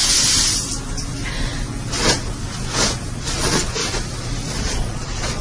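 A hiss that fades away over the first second, followed by several short, faint hissing strokes.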